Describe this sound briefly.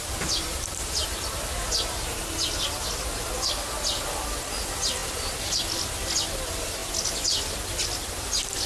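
Outdoor ambience.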